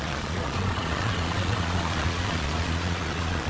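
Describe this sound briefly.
Road traffic.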